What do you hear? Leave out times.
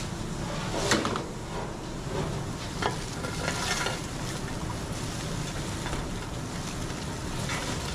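Busy restaurant kitchen: a steady low drone with scattered clatters and knocks of pans and utensils.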